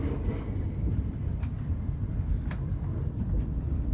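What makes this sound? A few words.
train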